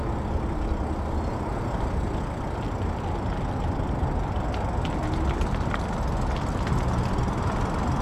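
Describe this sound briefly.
Riding an electric bike along a paved path: a steady rush of wind over the microphone and tyre noise.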